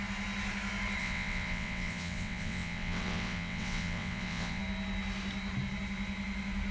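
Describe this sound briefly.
Robo R2 3D printer's cooling fans running with a steady hum as the extruder and print bed are cooled down to a safe temperature.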